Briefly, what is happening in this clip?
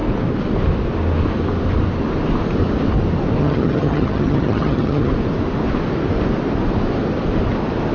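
Wind buffeting the microphone, with low rumbles coming and going, over the steady wash of sea waves on the shore.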